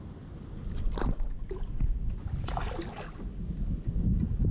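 Two sharp knocks about a second apart as a fishing rod is handled against a plastic kayak, followed by rustling, with light water sloshing at the hull and a low wind rumble on the microphone.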